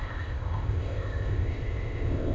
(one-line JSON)
{"title": "蕃薯村, Shueilin Township - in front of the temple", "date": "2014-01-30 22:03:00", "description": "The plaza in front of the temple, Very many children are playing games, Firecrackers, Motorcycle Sound, Zoom H4n+ Soundman OKM II", "latitude": "23.54", "longitude": "120.22", "timezone": "Asia/Taipei"}